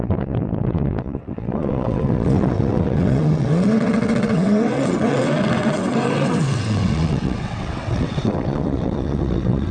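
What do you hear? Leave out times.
Turbocharged Honda Civic drag-car four-cylinder engines at full throttle, revving up in a series of rising pitch sweeps as they shift through the gears.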